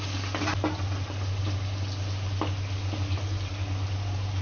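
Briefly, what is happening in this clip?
Diced carrots and potatoes sizzling in hot oil in a stainless steel frying pan, with many short clicks and scrapes as they are stirred. A steady low hum runs underneath.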